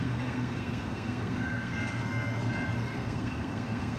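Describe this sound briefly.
Freight cars of a BNSF train rolling steadily past: a continuous rumble with faint high ringing from the wheels that comes and goes.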